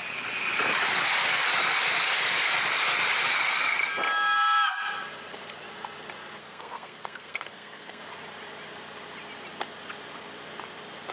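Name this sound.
train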